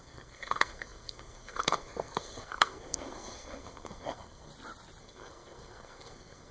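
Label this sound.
dog chewing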